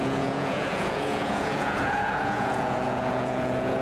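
Mazda MX-5 race car engines running over a noisy background, with several engine notes at once. One holds steady, then new notes come in and rise about a second or two in as cars drive past the spun car.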